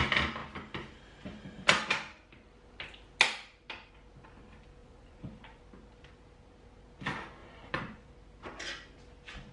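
Kitchen clatter of a lidded steel saucepan being handled on a portable gas stove as the stove is turned off: a few sharp clicks and knocks, the loudest about three and a half seconds in. Near the end come softer short sounds of a knife cutting into a watermelon wedge on a wooden board.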